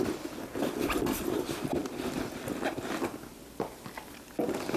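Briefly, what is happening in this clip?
Rustling, crinkling and soft knocks of small belongings being handled and packed into a canvas handbag fitted with an organiser insert, with a few sharp clicks along the way and brief pauses in between.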